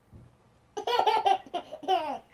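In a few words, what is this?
baby laughter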